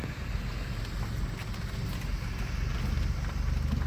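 Low, steady engine and road rumble of a slowly driving vehicle, with a low hum that grows a little stronger near the end.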